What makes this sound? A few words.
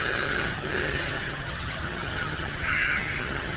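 crow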